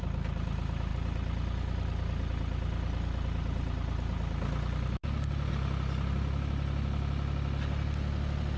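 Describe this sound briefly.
Small farm tractor's engine running steadily while the tractor is driven over snow with logs on its front-loader forks.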